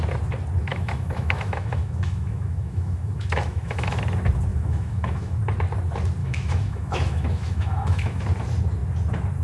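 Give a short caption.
Indoor hall ambience: a steady low hum, with scattered small knocks and brief faint murmurs and shuffles from spectators.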